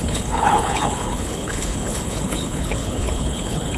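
Footsteps on the elevated park walkway, faint scattered steps over a steady low outdoor rumble.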